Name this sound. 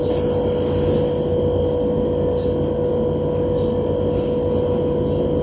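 electrical hum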